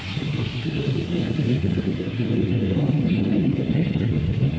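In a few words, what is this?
wind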